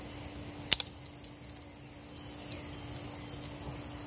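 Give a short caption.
Steady chorus of insects.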